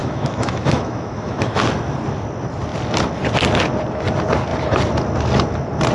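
A stiff black folding bag-liner panel (StreamTrail D55 Inner Wall) being unfolded and flexed by hand, its plastic wrapping crinkling: irregular sharp clicks and crackles, the loudest about halfway through.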